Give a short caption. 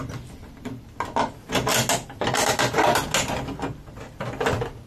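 Plastic side cover of a Canon imageRUNNER 2018 copier being worked off its clips and pulled away.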